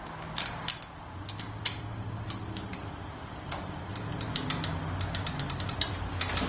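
Light, irregular metallic clicks and taps from a loose tube being moved by hand in its mounting hole on a Ford 800 tractor engine, bunching into a quick run of clicks near the end, over a faint low hum. The owner suspects this loose tube is behind the engine's tapping noise.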